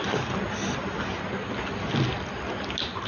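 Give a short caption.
Close-up mouth sounds of eating rice with ghugni by hand: about ten irregular wet smacks and chewing clicks, along with fingers squishing through the rice, over a steady hiss.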